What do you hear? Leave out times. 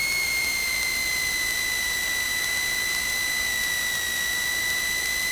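A steady high-pitched electrical whine in the Cessna 150's headset intercom audio, over a faint hiss.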